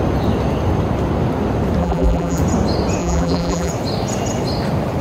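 Steady outdoor rushing noise, like running water or rain in the forest. In the second half a bird repeats short high chirps at two alternating pitches.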